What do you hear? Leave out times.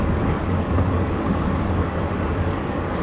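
Cabin noise inside a 2009 ARBOC SOM bus under way: its GM Duramax 6.6 L V8 turbodiesel running, with steady road rumble.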